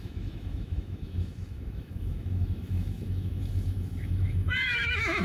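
A horse whinnying once near the end: a high, quavering call that falls steeply in pitch over about a second.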